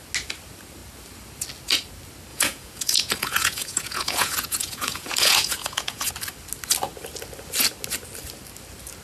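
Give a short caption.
Glossy slime squeezed and pulled by hand: sticky clicks and crackling pops that come in three bunches, with quiet gaps between.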